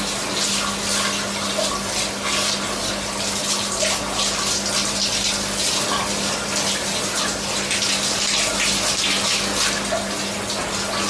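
Water from a shower hose running onto a split air conditioner's mesh filter and splashing onto a tiled floor and drain, washing the dust out of it. A faint steady hum runs underneath.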